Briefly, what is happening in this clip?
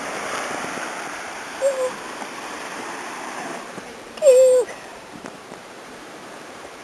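Sea surf washing on a beach in a steady, even rush.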